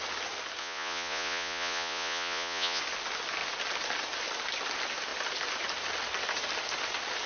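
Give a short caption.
Steady rain falling on puddled water and the ground around it, with the odd louder single drop ticking close by.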